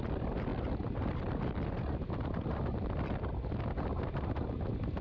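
Wind buffeting the microphone of a moving motorcycle: a loud, steady rush with the bike's engine and road noise underneath.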